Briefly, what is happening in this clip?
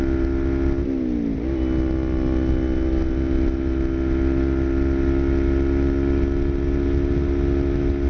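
Sport motorcycle engine running steadily at road speed.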